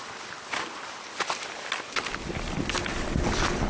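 A hiker's footsteps and trekking-pole tips crunching and tapping on frosty hill grass: faint, irregular crunches and clicks. A low background noise grows louder in the second half.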